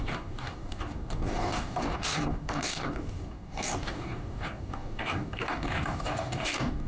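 Socket ratchet wrench clicking in irregular bursts as nuts are run down and tightened onto battery terminal posts over the cable lugs.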